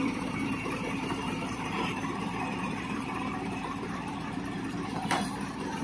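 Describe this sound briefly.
Diesel engines of a Ford 3600 tractor and a JCB 140 crawler excavator running together as the excavator's bucket pushes the stuck tractor through mud.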